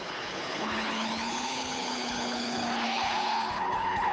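A vehicle's engine revving up about a second in and then running hard, with skidding tyre noise.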